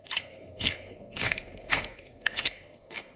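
Pink slime squeezed and pulled by hand, giving a run of short, sharp sticky clicks and crackles about twice a second.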